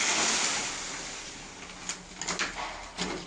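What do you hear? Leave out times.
Wet concrete sliding out of a tipped steel wheelbarrow onto a crushed-brick base.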